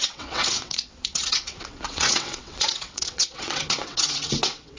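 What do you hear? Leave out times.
Printed paper wrapping torn and pulled off a cardboard takeaway food box in a long run of sharp, irregular rustles.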